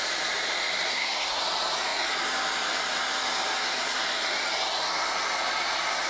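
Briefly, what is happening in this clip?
Handheld leaf blower running steadily at full power, a loud rushing air blast over a motor whine, blowing snow off parked cars.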